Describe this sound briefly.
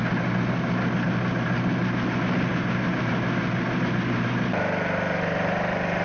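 Engine of a Cinam Mouflon articulated tracked tractor running steadily, its pitch shifting up and down in steps a few times.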